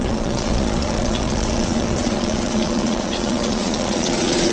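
Catfish fillets frying in a pot of hot vegetable oil: a steady sizzling hiss with faint scattered crackles, over a steady low hum.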